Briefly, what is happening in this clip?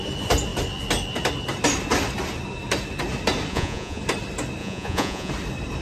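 Subway train running on elevated steel track as it pulls out of a station.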